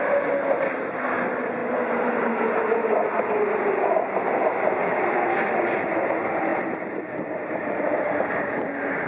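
Chiba New Town Railway 9000 series electric train braking into a station. Its motor and brake whine falls steadily in pitch as it slows, over the running noise of the wheels on the rails.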